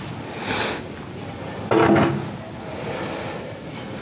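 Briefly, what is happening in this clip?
Wooden sticks knocking and scraping against debris on a dusty floor in a small room.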